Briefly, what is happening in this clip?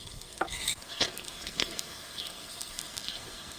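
Chopped onions frying in hot oil in a steel karahi.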